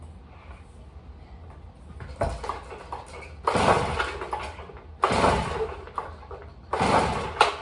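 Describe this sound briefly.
Recoil starter of a Stihl cutoff saw being pulled again and again, about ten rasping pulls in two runs with a short pause between, the two-stroke engine not catching between them.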